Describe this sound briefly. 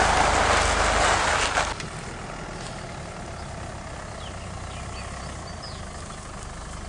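Land Rover 4x4 engines running as the vehicles work through an off-road river crossing.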